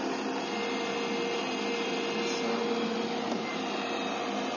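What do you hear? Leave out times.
JCB tracked excavator's diesel engine running steadily with a constant hum as the machine swings and works its boom and bucket in sand, with a couple of faint clicks.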